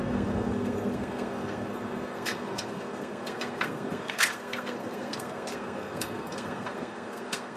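Scattered sharp metallic clinks and rattles of trailer safety chains being handled and hooked onto a pickup's hitch, over a steady low hum that fades out in the first couple of seconds.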